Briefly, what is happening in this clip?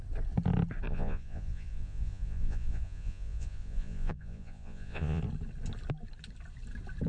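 Underwater sound picked up by a camera in a waterproof housing on a speargun: a steady low rumble of moving water with gurgling and many small clicks and knocks throughout.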